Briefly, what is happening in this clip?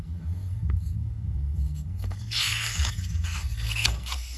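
A page of an old comic book being turned by hand.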